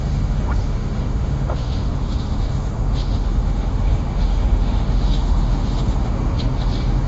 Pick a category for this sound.
Soundscapes > Urban